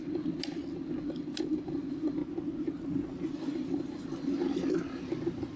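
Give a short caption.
Bicycle tyres humming as they roll on the road, picked up by a microphone mounted on the handlebar.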